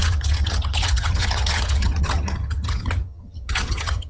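Glossy Donruss Optic basketball trading cards being handled straight out of a freshly opened foil pack and flicked through one by one: a rapid run of small clicks and rustles that thins out toward the end.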